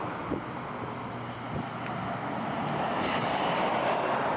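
Wind buffeting the microphone, swelling and easing, over a steady low vehicle rumble.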